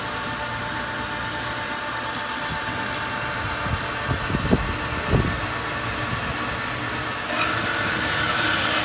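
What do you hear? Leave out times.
BOMAR STG 240 G band saw for metal starting and running.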